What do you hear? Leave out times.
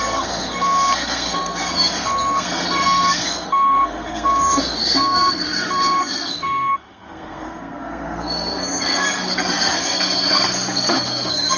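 Crawler dozer with a rear swing grapple reversing.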